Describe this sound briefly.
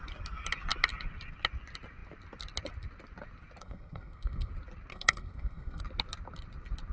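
Raindrops striking close to the microphone on a moving motor scooter in rain.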